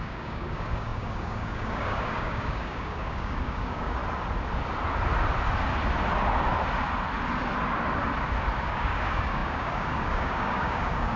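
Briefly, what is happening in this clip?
Road traffic noise.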